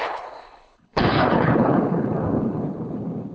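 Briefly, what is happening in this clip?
Shotgun fire from several hunters at flying pheasants.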